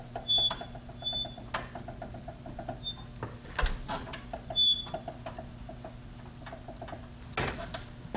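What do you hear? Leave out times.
Metal clinking as the John Deere 1025R's auto-connect assembly is worked loose and lowered.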